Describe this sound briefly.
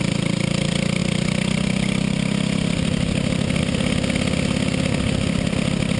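Racing go-kart's single-cylinder engine running steadily at race speed, its pitch wavering a little through the corners.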